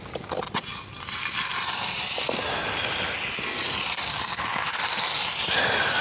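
Nutria legs searing in hot oil in cast-iron pans. The sizzle starts about a second in as the meat goes into the pans and holds steady, with a few light clicks before it.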